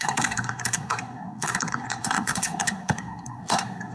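Typing on a computer keyboard: quick runs of keystrokes with short pauses between them, and one louder keystroke near the end.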